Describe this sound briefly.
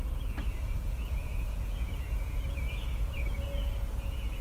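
Birds chirping continuously over a low steady rumble.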